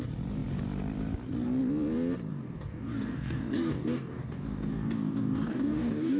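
Dirt bike engine heard from the rider's own bike, revving up and down several times as the throttle is worked over rough ground, easing off near the end.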